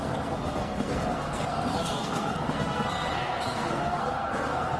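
Basketball game sounds: a ball bouncing on the court amid a steady din of players' and spectators' voices.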